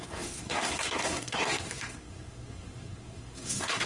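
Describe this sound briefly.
A kitten scratching and digging in granular cat litter in a plastic litter box.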